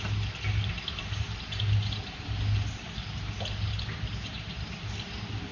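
Fresh motor oil pouring from a plastic jug through a funnel into an engine's oil filler, with an uneven low glugging.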